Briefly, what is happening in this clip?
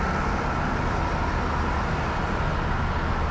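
Diesel passenger train standing with its engines idling: a steady low hum under an even noise that does not change.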